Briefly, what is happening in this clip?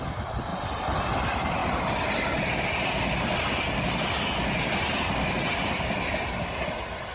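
Trenord double-deck electric passenger train passing close by.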